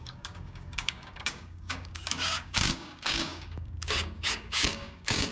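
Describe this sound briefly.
Milwaukee M18 cordless impact driver running in a string of short bursts, tightening a bolt through a metal body-mount strap while the nut is held with a wrench.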